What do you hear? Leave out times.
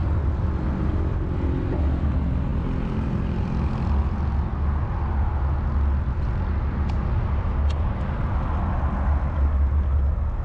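Road traffic on a city avenue: cars driving by, rising and fading over a steady low rumble.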